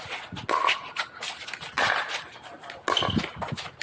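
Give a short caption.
Pickleball rally.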